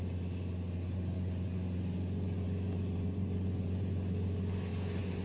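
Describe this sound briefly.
Car engine running at a steady pitch, heard from inside the cabin, over a steady hiss of rain and tyres on a wet road.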